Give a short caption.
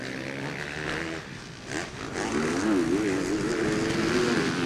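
Motocross bike engine revving hard, its pitch rising and falling over and over as the throttle is opened and closed, with a few short drops where it is shut off.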